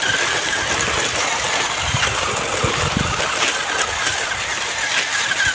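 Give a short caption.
Small electric RC rock crawler's motor and gearbox whining as it tows a loaded trailer, the whine wavering up and down in pitch over a steady hiss of tyres on gravel.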